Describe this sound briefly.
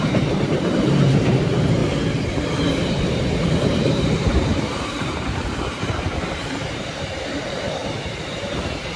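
Class 70 diesel locomotive passing with a freight train.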